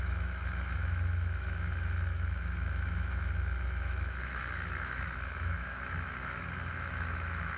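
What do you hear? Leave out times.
Paramotor engine running steadily in flight, with a flickering low rumble of wind on the microphone.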